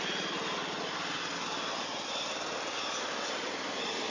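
A small engine running steadily in the background.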